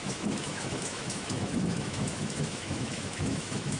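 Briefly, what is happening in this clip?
Steady rain falling on the campsite and the tent fly.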